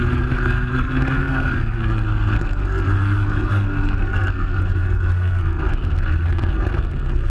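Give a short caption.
Rotax Junior Max 125cc two-stroke kart engine running on track, its pitch rising and falling as the kart speeds up down the straights and slows for corners.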